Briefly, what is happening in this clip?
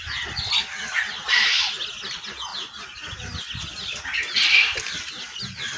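Domestic poultry calling.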